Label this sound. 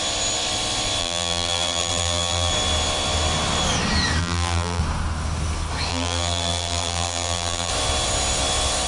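motor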